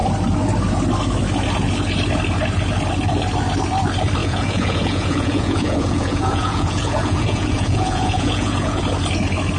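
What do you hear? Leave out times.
Tractor-driven wheat thresher running steadily, a dense rushing noise of the drum, fan and moving grain and straw, over the steady low drone of the Massey Ferguson 240's three-cylinder diesel engine driving it.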